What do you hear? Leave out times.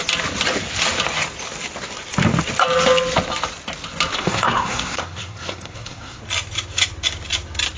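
Hands scrubbing a large snakehead fish with salt in a stainless-steel basin, with knocks and scrapes against the metal.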